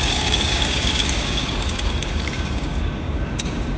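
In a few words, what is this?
police equipment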